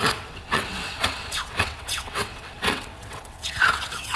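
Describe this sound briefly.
Hard, powdery chunks of freezer frost being bitten and chewed close to the microphone.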